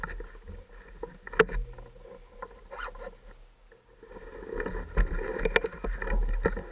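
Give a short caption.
Off-road motorcycle engine pulling along a rough, rocky trail.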